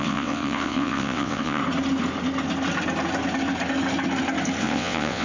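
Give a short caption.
Tractor engine running steadily under load while it drags a box scraper along a gravel road, with the blade scraping and grinding through the gravel.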